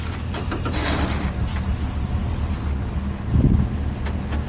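Pickup truck engine idling with a steady low rumble, wind buffeting the microphone, and a single low thump about three and a half seconds in.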